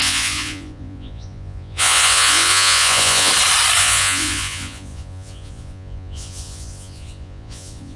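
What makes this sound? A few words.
chainsaw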